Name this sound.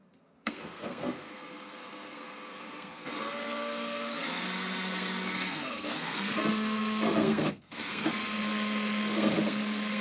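drill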